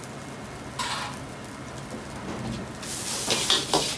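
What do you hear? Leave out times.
Metal ladle scraping and clanking against a wok as egg and rice are stir-fried, with the rice sizzling.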